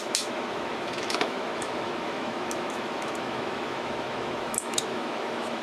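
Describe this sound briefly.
Small plastic mount parts and metal needle-nose pliers being handled and fitted together: scattered sharp clicks and taps, a few louder knocks, over a steady hiss.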